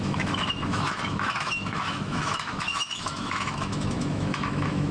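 A caged macaque mouthing and rattling the wire of a chain-link cage, making a run of sharp clinks and rattles with a few brief high chirps, over a steady low hum.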